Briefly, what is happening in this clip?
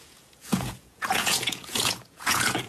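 Hands squeezing and kneading wet slime in a bowl of water: a dense, irregular run of short pops and clicks.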